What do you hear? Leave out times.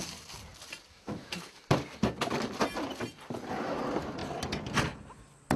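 Knocks, bumps and scuffling against a van's door and body as people force their way in and climb inside.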